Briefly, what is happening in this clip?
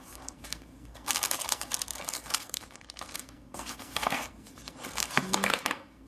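Plastic-wrapped stationery packages and papers crinkling and rustling in several irregular bursts as they are lifted out of a cardboard box and set down.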